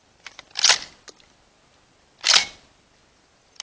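Two gunshots about a second and a half apart, with a few faint clicks before and after them.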